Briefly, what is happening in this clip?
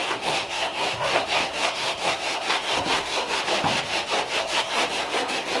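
A rag being rubbed hard over a car's bare metal floor pan in rapid back-and-forth scrubbing strokes.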